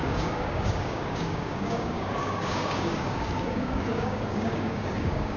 ONE MALL، Wadi Al Shaheeniya St, Doha, Qatar - 01 Mall, Qatar
One of a series of sound walks through Qatar's ubiquitous shopping malls
قطر Qatar, 28 February 2020